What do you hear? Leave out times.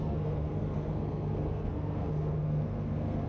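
Cummins L9 diesel engine and Allison B400R-6 automatic transmission of a New Flyer XD40 bus running under way, heard inside the passenger cabin as a steady, loud low drone.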